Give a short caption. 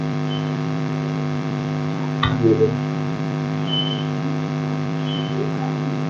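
Steady electrical mains hum in the recording, several even tones held throughout.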